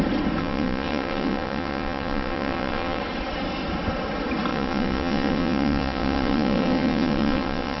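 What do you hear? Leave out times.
Choppy shallow surf sloshing around a wader's legs, with wind buffeting the microphone.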